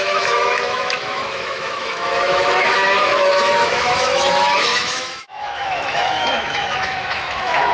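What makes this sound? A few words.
race car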